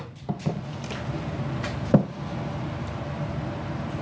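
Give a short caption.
A hammer tapping finishing nails through the edge of a beaver pelt into a wooden stretching board: about nine light, sharp taps in short groups.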